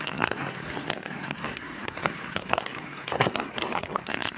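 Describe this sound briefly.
Rain falling, with many sharp, irregular drop hits close to the microphone.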